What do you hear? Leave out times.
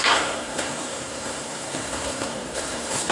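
Knocks and light clicks on a steel stairwell railing as a cat climbs its bars.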